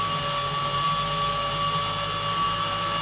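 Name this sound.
factory machinery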